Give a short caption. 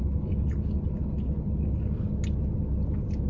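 A person chewing a mouthful of pepperoni pizza, with small wet mouth clicks scattered through, over a steady low hum.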